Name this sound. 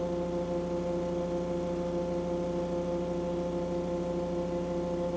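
diesel engine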